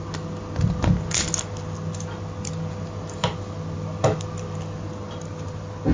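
Small plastic K'nex connectors and rods clicking and snapping as they are fitted together by hand. The clicks are scattered, with the sharpest a little under one and a half seconds in, and there are two soft low knocks of parts being handled.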